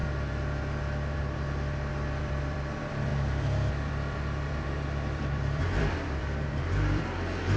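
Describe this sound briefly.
JCB backhoe loader's diesel engine running steadily at a low, even note while it handles a heavy steel frame.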